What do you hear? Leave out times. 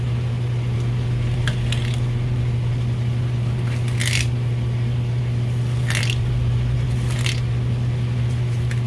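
Filleting knife scraping along the bones of a large stone flounder as the fillet is cut free.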